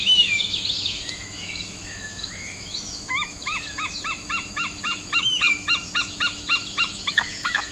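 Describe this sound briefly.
Eagle calls: high, gliding chirps and whistles.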